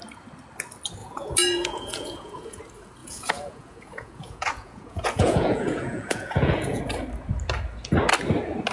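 Voices and scattered knocks and handling noise on a phone's microphone. The voices and a low rumble grow louder about halfway through.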